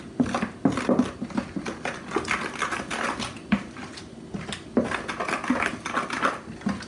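Wooden spoon stirring flour into water in a clear mixing bowl, with many irregular knocks and clicks of the spoon against the bowl's sides and some scraping.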